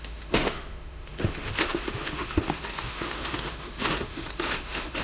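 Plastic packets of soft-plastic fishing worms crinkling and rustling as they are handled, in irregular rustles and small clicks.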